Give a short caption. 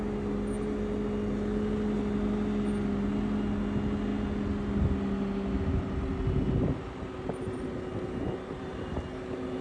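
Telehandler's diesel engine running with a steady whine.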